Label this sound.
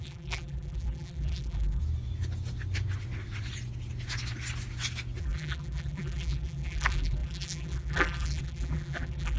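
slime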